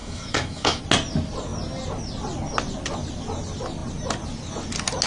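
Three sharp clicks in quick succession in the first second and a half, then faint chirping of birds in the background. Near the end, a plastic candy wrapper starts crinkling as it is picked up.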